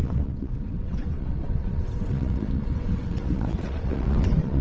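Wind buffeting the microphone on a boat at sea, a steady uneven rumble with the wash of sea water around the hull underneath.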